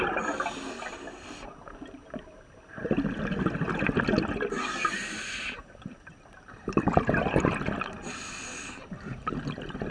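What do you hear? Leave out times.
Scuba diver breathing through a regulator underwater.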